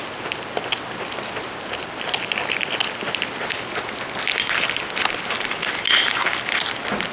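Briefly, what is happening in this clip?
Capybara chewing soft cooked yam: a steady run of small wet clicks and smacks from its mouth and teeth, busier at times.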